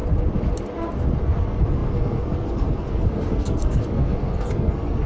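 Steady low rumbling noise throughout, with a few light clinks and scrapes of a steel spoon stirring chopped aloo kabli in a ceramic bowl, clustered about three and a half to four and a half seconds in.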